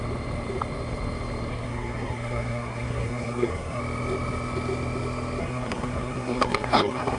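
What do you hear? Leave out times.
Motorcycle engine running under way, with a steady drone and wind rush heard from a helmet-mounted camera.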